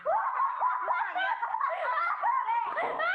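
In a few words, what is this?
laughter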